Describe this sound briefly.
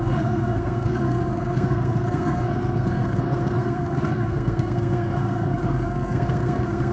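Drag-race motorcycle engine idling steadily, with a stretch of repeated throttle blips.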